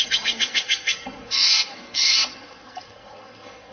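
Steller's jay calling: a quick run of about nine harsh notes, then two longer harsh squawks.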